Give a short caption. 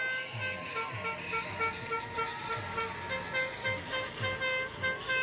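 Loud horn notes: three long held notes at different pitches.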